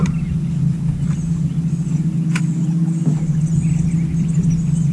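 Steady low hum of a bow-mounted electric trolling motor, with small birds chirping high and faint in the background and a sharp click about two and a half seconds in.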